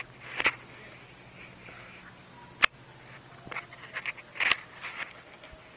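Scattered crackling rustles in two short clusters and one sharp click about halfway through, over a faint steady low hum.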